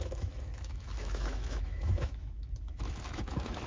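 Plastic bags of cosmetics crinkling as they are lifted out of a shipping box and handled, with a short lull about two and a half seconds in.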